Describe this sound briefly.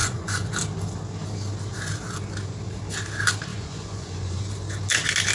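Knife cutting through small tilapia on a wooden chopping board: scattered clicks and crunches as the blade works along the backbone and through the rib bones.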